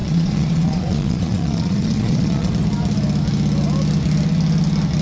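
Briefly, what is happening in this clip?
Motorcycle engine running steadily.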